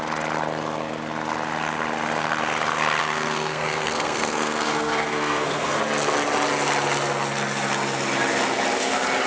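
Aerospatiale AS355N Twin Ecureuil helicopter passing low overhead: the rotor and engine drone grows louder as it comes over. Its engine tones slide lower in pitch from about halfway through as it moves away.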